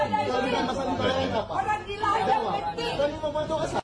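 Several people talking loudly over one another in an angry argument. The voices overlap so thickly that no single speaker stands out.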